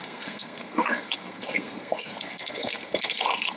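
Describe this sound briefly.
A person biting into a bread sandwich and chewing it close to the microphone.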